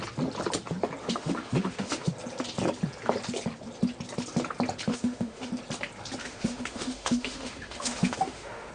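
Water glugging and splashing as it is poured from a plastic jug onto a freshly sawn white oak slab, in quick, irregular spatters.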